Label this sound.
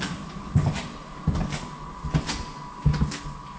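footsteps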